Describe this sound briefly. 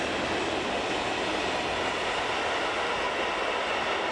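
Long mixed freight train rolling past at close range: a steady, loud rumble of steel wheels on rail with clickety-clack over the rail joints as the boxcars, covered coil wagons and flat wagons go by.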